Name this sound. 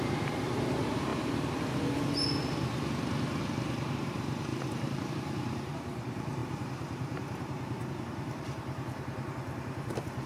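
ambience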